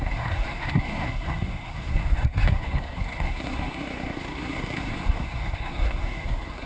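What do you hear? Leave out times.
Off-road dirt bike engine running at rising and falling revs along a rough trail, with several sharp knocks and rattles from the bike jolting over bumps.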